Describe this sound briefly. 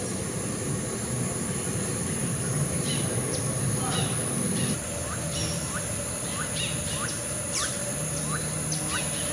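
Tropical forest ambience.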